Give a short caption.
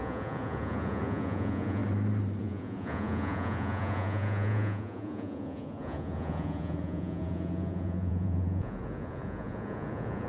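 Scania V8 diesel truck engines running with a deep, steady engine note.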